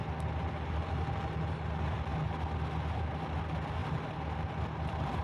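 A 2019 Honda Gold Wing Tour's flat-six engine running steadily while the bike cruises along, with an even rush of wind and road noise over it.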